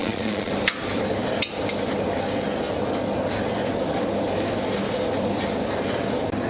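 Multipurpose roaster's motor-driven stirring paddle turning in a stainless steel bowl of melting jaggery, a steady mechanical hum. Two sharp clicks come about a half and one and a half seconds in.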